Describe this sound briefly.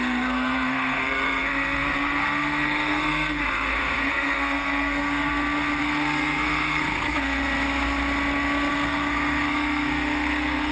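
Formula BMW single-seater's four-cylinder engine heard from the cockpit at high revs, lapping a circuit flat out.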